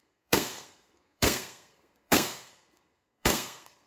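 Four shots from a Black Aces Tactical Pro Series S Max semi-automatic 12-gauge shotgun firing Remington Game Load birdshot, about one a second, each a sharp bang that fades over about half a second. The gun is cycling each round without a stoppage in its first string of fire out of the box.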